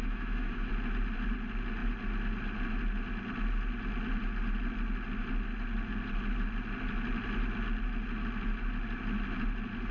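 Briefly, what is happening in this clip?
Outboard motor of an Allison XB2002 performance boat running steadily at low cruising speed.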